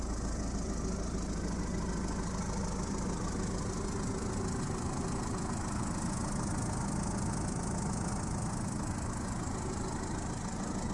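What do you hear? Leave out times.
Caterpillar D7 3T crawler dozer's four-cylinder diesel engine idling steadily, freshly brought back to life after six years of sitting.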